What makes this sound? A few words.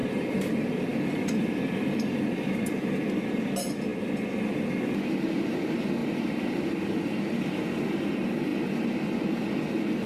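hammer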